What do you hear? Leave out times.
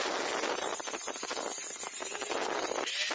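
Angle grinder running with its disc grinding a metal workpiece clamped in a vise: a high motor whine over the rasp of the disc on metal, swelling and easing repeatedly as the disc is pressed on and lifted off.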